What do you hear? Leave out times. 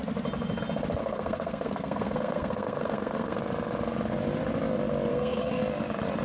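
A stream of vintage Vespa and Lambretta scooters riding past one after another, their small engines buzzing and revving as each one goes by, louder in two waves.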